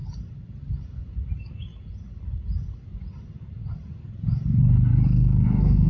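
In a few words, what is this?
insect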